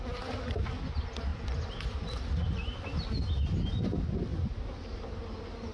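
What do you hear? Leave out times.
Honeybees buzzing around an open hive, a steady hum. A few sharp clicks and knocks from the hive tool on the lid and wooden frames.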